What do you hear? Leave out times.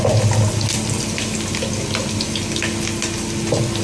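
Sliced garlic, onion and curry leaves frying in shallow oil in a pot: a steady sizzle with many small pops and crackles scattered throughout, over a steady low hum.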